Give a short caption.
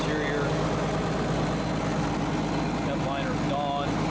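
1973 John Deere 4630's turbocharged six-cylinder diesel engine running steadily.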